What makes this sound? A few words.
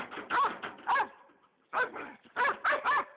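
dog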